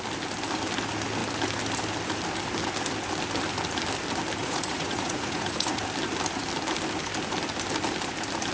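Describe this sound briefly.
Heavy rain pouring down and pattering on a deck, dense steady hiss sprinkled with sharp individual drop impacts.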